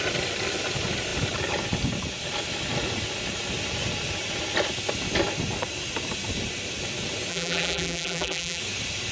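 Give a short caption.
Suction hose hissing steadily as it sucks spilled engine oil out of a diesel engine's valley.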